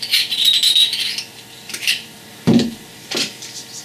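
Small clicks and scrapes of hands pulling wires out of a lamp's parts, then a knock a little past halfway as a pair of side cutters is set down on a cloth-covered table, with a lighter knock just after.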